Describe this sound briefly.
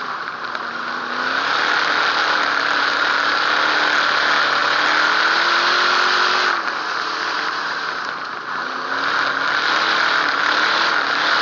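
Dirt modified race car's V8 engine heard from the cockpit at racing speed.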